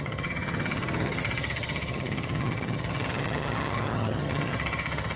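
A motor vehicle engine running with a fast, even throb. It swells about three and a half seconds in, as of a vehicle passing close by.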